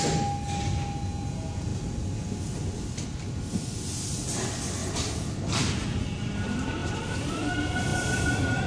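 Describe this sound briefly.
Bombardier T1 subway train starting to depart.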